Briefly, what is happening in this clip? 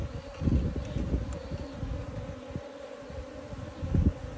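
Honeybees buzzing steadily around the hive, with a few light clicks and low thumps of handling and wind on the microphone.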